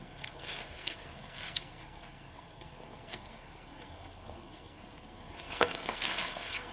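Footsteps and rustling on dry leaves and undergrowth: a few soft separate crunches, then denser, louder rustling near the end. A faint steady high-pitched whine sits underneath.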